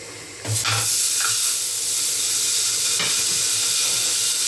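A raw paratha laid into a hot frying pan starts to sizzle with a sharp knock just under a second in. The sizzling then holds steady, with two light knocks later on.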